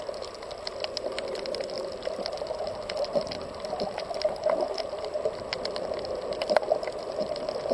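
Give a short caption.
Underwater reef ambience picked up by a camera in its housing.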